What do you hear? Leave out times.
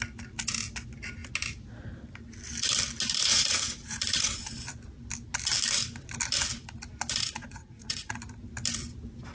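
Small Swarovski crystal rhinestones clicking and rattling against a clear plastic compartment box as they are pushed around and dropped into its sections by hand. The clicks come in short bursts of rapid ticks with pauses between them.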